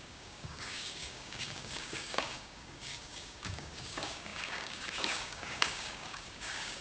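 Cut-out sheets of coloured paper and card being picked up, slid and laid down on the floor: intermittent soft rustling and scraping with light taps, the sharpest tap about five and a half seconds in.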